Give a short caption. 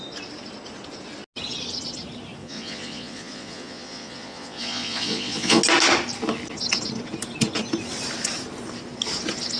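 Metal parts of a Pfaff 1245 sewing machine head clinking and rattling as its thread tension assembly is taken off by hand with a screwdriver.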